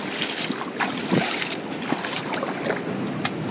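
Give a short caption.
Shallow water sloshing and splashing as a hand works through it at the foot of a muddy bank, with irregular small splashes throughout.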